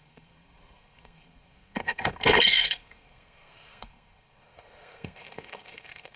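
The glove box of a 1998 Mitsubishi Lancer being unlatched and swinging open, a few clicks and then a loud plastic clatter with its contents rattling about one and a half to two and a half seconds in. Faint rustling and small clinks follow as the items inside are moved about by hand.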